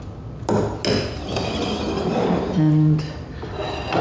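A metal spoon clinks twice against glass or china dishware, each strike ringing briefly, followed by a little clatter of dishes.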